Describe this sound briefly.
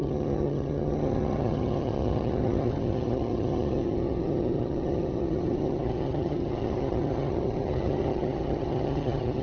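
Quad ATV engine running steadily at cruising speed, heard from on board.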